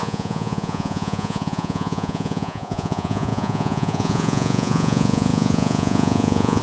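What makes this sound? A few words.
engine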